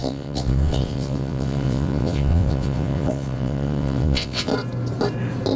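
Floured hands gathering and pressing soft bread dough in a stainless steel mixing bowl: squishing and rubbing against the metal, with a few light clicks and knocks. A steady low hum runs underneath.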